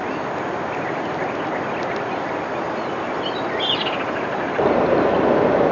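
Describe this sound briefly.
Outdoor rural ambience: a steady hiss of wind and surroundings.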